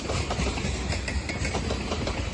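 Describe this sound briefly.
Loaded ethanol tank cars of a freight train rolling past on steel rails: a steady low rumble with frequent clicks and knocks from the wheels.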